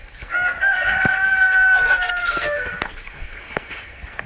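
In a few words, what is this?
rooster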